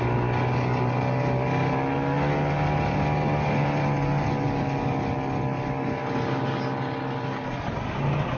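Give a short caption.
Vintage Ski-Doo snowmobile's two-stroke engine running at a steady speed under way.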